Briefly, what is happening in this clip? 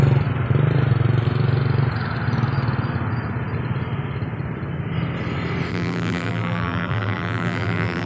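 Road traffic, cars and motorbikes going by.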